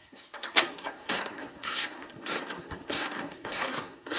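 Hand ratchet clicking in a run of short strokes, roughly one every half second, as door hinge bolts are run in snug.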